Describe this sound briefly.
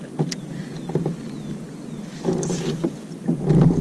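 Handling noise aboard a fishing kayak on calm water: scattered light clicks and knocks of rod and gear.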